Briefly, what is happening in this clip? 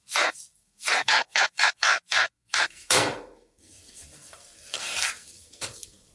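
Chef's knife slicing a red onion on a bamboo cutting board.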